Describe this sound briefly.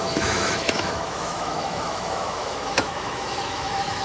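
HART Pet Glide vacuum running steadily with a loud hiss, with a few sharp clicks through it.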